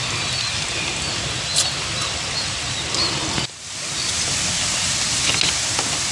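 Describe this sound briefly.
Steady rush of a shallow rocky stream.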